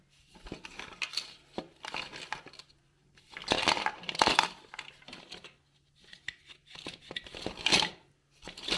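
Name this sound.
plastic wrapping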